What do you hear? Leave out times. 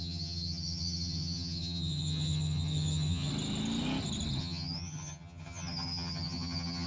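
Engine of a lifted Toyota 4Runner revving hard as it climbs a steep ledge, with a high-pitched whine riding over the engine note.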